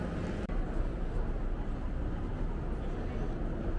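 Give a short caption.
Steady low rumble of vehicle and city background noise.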